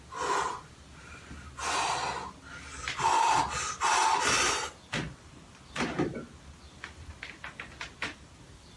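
A powerlifter's sharp, forceful bracing breaths, about four in quick succession, as he grips the barbell to brace for a near-maximal deadlift. Light clicks and taps follow.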